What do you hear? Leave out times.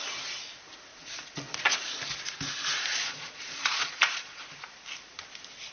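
A sheet of A4 paper being folded and creased by hand into a paper airplane: irregular dry rustles and swishes as fingers slide along the folds, with short sharp ticks of the paper.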